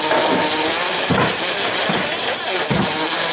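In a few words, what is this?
bee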